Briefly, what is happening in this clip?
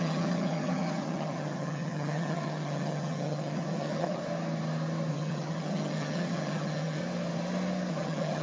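Nissan Patrol GR's engine labouring off-road under load, its revs rising and falling as it crawls and climbs.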